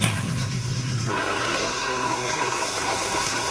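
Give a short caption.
Canadian National diesel freight locomotive rumbling past at a grade crossing.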